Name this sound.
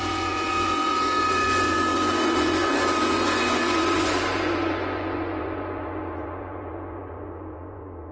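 tam-tam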